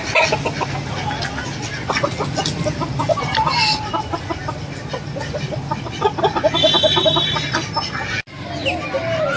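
Chickens clucking, many short calls one after another, with two loud sharp knocks right at the start.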